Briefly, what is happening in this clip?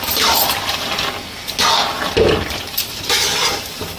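Steel spatula stirring and scraping grated carrots, milk and freshly added sugar in a large metal kadai, in about six irregular strokes, over a faint sizzle of the cooking halwa.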